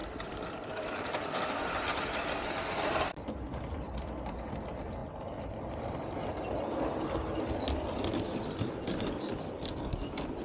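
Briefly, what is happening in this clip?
Bachmann G-scale Diesel and Paxton model diesel locomotives running on garden railway track: a steady electric motor and gear whir with wheels clicking over the rail joints.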